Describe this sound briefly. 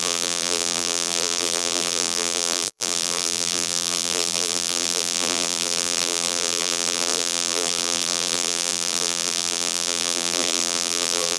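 Heavy rain falling steadily, an even hiss with no change in strength.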